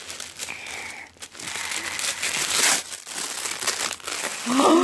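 Pink tissue-paper gift wrapping crinkling and rustling as it is pulled open by hand, with a voice starting near the end.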